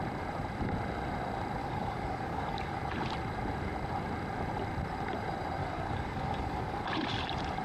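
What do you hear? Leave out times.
Steady ambience over open reservoir water.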